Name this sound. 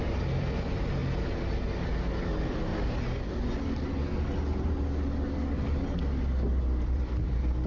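vehicle engine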